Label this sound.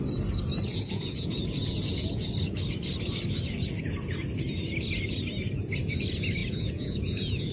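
nestling birds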